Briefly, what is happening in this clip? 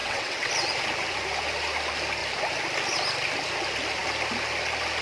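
Shallow stream rippling over rocks and stones, a steady, even rush of water.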